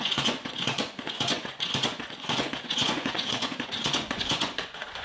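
Plastic salad spinner being worked by hand, its basket of washed lettuce spinning: a fast, uneven run of clicks from the spinning mechanism.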